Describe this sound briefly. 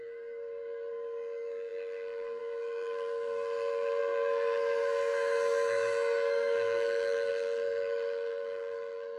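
Federal Signal Thunderbolt 1003A rotating outdoor warning siren sounding its steady alert tone, one unchanging pitch.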